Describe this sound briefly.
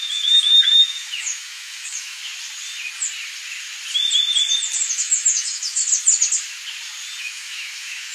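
Wild songbirds calling.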